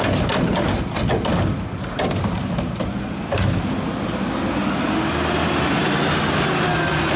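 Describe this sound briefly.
Garbage trucks emptying curbside carts, with engines running throughout.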